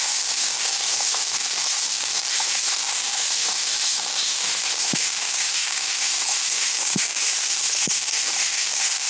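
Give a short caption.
Thin streams of water dripping and trickling off a mossy rock overhang: a steady splashing hiss.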